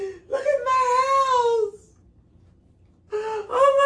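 A woman wailing emotionally: a short cry, then a long drawn-out wail that rises and falls, and a second long wail starting near the end.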